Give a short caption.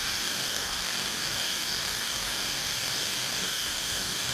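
Impact driver running steadily in reverse, backing a drill-tap bit out of a freshly tapped hole in steel: an even whir with no hammering impacts.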